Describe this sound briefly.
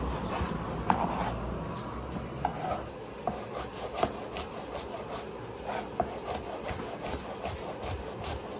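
A cooking utensil stirring and scraping food in a pot, with irregular clicks and knocks against the pot.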